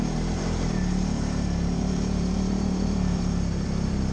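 TGB Blade 550 4x4 ATV's single-cylinder four-stroke engine running steadily under way, a low drone holding a near-constant pitch.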